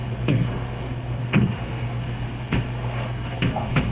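Stylus tapping on a tablet computer's screen: five sharp clicks at uneven spacing, about one a second, over a steady low hum.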